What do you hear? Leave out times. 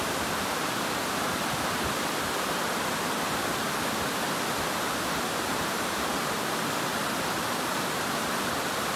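Water pouring over a stepped stone weir into a pool: a steady, even rush of white water with no change in level.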